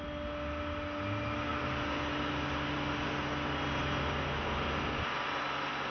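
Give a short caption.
Electric-drive Sennebogen 870 crawler material handler working its clamshell grab.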